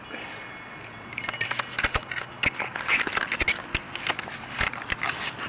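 Handling noise from a handheld camera being carried and turned: irregular sharp clicks and knocks, several a second, over a steady hiss. The clicks start about a second in and stop shortly before the end.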